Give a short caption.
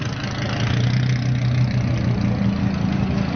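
Dodge Viper 8.4-litre V10 engines idling with a steady low rumble.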